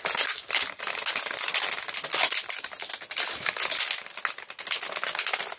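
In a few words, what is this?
plastic packaging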